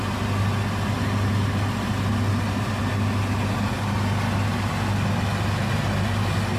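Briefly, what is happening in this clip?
Steady low machine hum with no change or distinct events.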